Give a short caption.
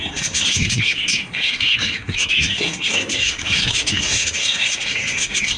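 Many birds chirping and chattering busily together, with wing flutters and short clicks throughout.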